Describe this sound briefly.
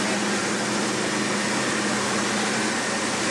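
Optical bean color sorter and the processing machinery around it running: a loud, steady hum with hiss.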